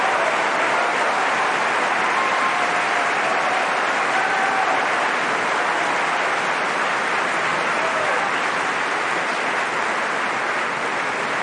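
A large theatre audience applauding steadily, with a few short shouts in the first half, easing a little near the end.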